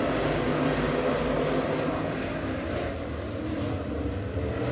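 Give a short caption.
A dirt late model race car's V8 engine running, heard from inside the cockpit.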